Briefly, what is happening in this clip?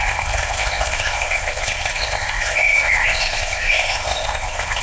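Shallow creek water trickling steadily and faintly, with a few short high chirps now and then.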